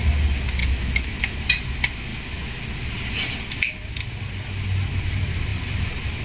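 Plastic back cover of a Vivo Y91 phone being pressed onto its frame, its clips snapping in with a string of small sharp clicks over a few seconds, above a steady low hum.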